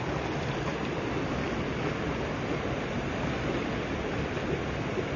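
Shallow stream water rushing steadily.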